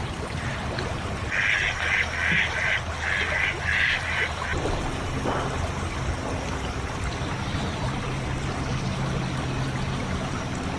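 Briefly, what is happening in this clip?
A flock of geese on the water calling.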